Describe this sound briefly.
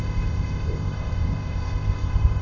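Steady low rumble of a car driving in traffic.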